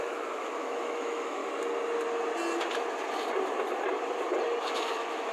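Hyundai 215 crawler excavator running steadily, its engine and hydraulics holding a steady whining tone as it swings a loaded bucket over a dump truck. A few sharp knocks come about halfway through as the soil is dumped into the truck's body.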